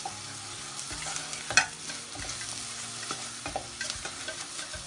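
Wooden spatula stirring and scraping an onion and spice-powder masala frying in oil in a stainless steel pot, over a steady sizzle: the spice powders are being fried until their raw smell cooks off. A sharp knock stands out about two seconds in.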